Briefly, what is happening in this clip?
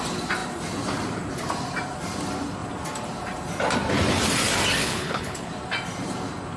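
Automatic wire mesh welding machine running: a steady hum with repeated metallic clicks and clinks from its welding and feed mechanism.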